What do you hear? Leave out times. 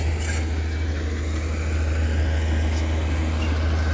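Heavy diesel engines running steadily, from a crawler bulldozer and a dump truck working earth, with a deep continuous rumble.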